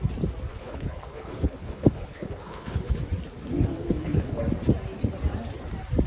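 Horses loping around a dirt show arena: irregular hoofbeats, one sharper knock about two seconds in, with faint voices underneath.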